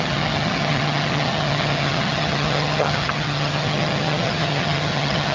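Steady low electrical hum of a microwave oven running while it heats a cup of water. Two short clicks come about three seconds in.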